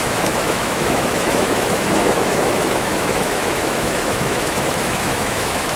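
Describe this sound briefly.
Steady rain with deep rolling thunder rumbling underneath in several slow swells.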